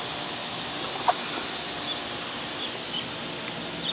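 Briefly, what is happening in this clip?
Outdoor garden ambience.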